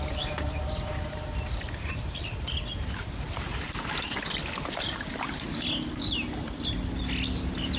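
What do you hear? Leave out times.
Rural outdoor ambience of many short bird chirps and calls.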